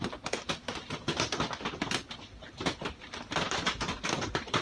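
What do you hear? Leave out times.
Rain pattering on a greenhouse's corrugated plastic roof and walls, heard from inside as a dense, irregular run of sharp drop taps.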